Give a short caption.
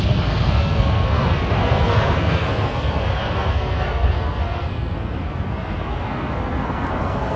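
Jet engines of an airliner landing close by: a loud rumble with whining tones that glide downward as the plane passes.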